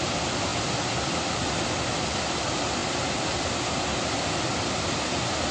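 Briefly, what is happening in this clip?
Waterfall and creek cascades pouring over rock ledges.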